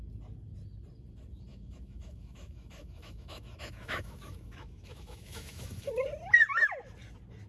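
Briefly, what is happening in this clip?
Dogs barking at each other through a chain-link fence.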